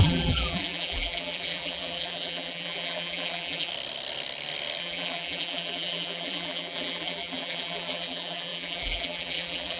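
A steady high-pitched whine holding one pitch over a hiss, cutting off abruptly at the end.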